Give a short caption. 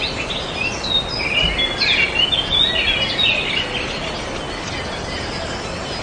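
Small birds chirping and twittering without a break, many quick high chirps and short trills over a steady background hiss.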